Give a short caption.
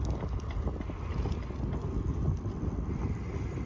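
Wind buffeting the microphone of a camera carried on a moving bicycle: a steady, dense low rumble.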